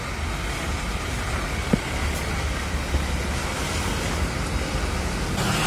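Large intercity coach bus pulling out and turning, its engine giving a steady low rumble under road and traffic noise. A single sharp click comes about one and a half seconds in, and a louder rushing hiss starts near the end.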